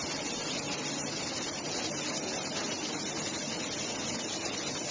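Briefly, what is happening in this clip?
Two-stage plastic bag pelletizing line running: electric motors and extruder giving a steady, loud hiss and hum that does not change.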